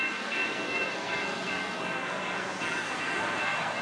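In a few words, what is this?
crossing bell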